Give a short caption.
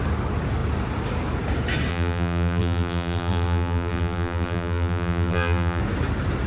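City street traffic with a steady low rumble of passing cars.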